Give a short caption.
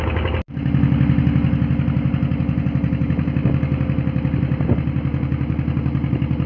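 Fishing boat's diesel engine running steadily under way.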